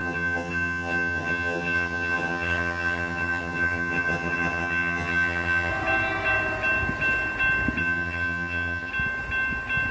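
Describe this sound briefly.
Nathan K5H five-chime horn on a GE AC44CW diesel locomotive, sounded in one long unbroken blast for a grade crossing as the train approaches.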